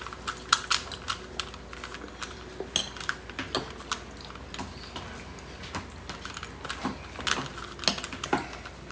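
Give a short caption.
Plastic Rubik's cube being twisted by hand: irregular clicking of the layers turning, in quick runs with short pauses.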